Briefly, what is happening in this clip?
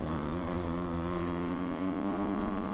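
Motocross dirt bike engine heard from the rider's helmet camera, revving hard and dropping again and again through throttle changes and gear shifts.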